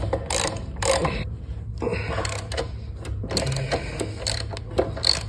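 Hand wrench and ratchet loosening the rear suspension linkage bolts of a Honda XR650L: irregular metallic clicks and taps of tool on bolt.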